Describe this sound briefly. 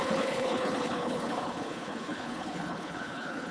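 Air conditioner and electric fans running.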